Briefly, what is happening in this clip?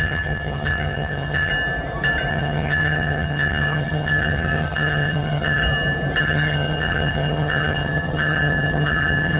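Diesel locomotive approaching and drawing alongside, its rumble growing steadily louder, with a bell ringing rapidly and steadily until shortly before it passes.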